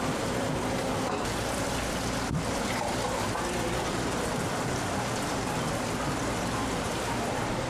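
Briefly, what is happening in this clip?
Hot water running from a steel water-boiler tap into a small metal ramen pot over a steady hiss.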